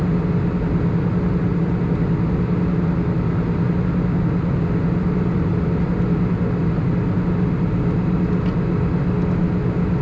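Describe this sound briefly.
Airbus A319 cabin noise in flight during the descent: a steady rush of jet engines and airflow with a strong, even low hum and a fainter higher tone, unchanging throughout.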